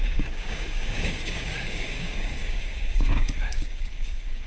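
Wind buffeting the microphone over the steady wash of surf on jetty rocks. A short cluster of knocks and rattles comes about three seconds in as the landing net holding a coho salmon is handled on the rocks.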